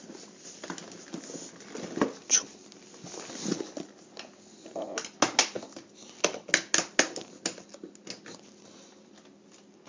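Aluminium Rimowa Classic suitcase being pressed shut: scattered clicks and knocks from the metal shell and frame, with rustling from the packed contents and a quick run of sharp clicks about halfway through.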